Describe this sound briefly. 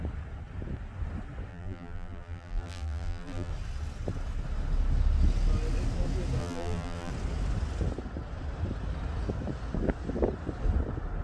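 Steady low rumble of a moving car, with wind buffeting the microphone.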